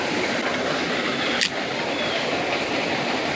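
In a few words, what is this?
outdoor ambience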